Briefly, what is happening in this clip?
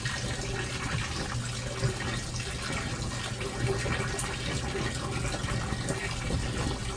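Panasonic top-loading washer with water pouring steadily from the outlet at the top of the tub and splashing onto the wet clothes. A steady low hum runs underneath.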